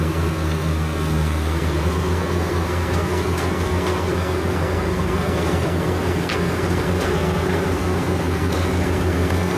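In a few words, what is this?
excavator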